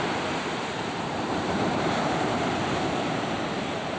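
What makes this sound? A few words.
ocean waves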